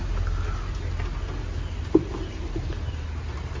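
Chicken eggs being picked from a straw nest box and set into a wicker basket: faint handling over a low rumble, with one short knock about halfway through.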